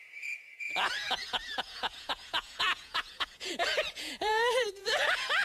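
Crickets chirping, the stock comic cue for an awkward silence, cut off about half a second in by a long burst of laughter. Quick, rapid 'ha-ha' pulses give way to longer wavering laughs near the end.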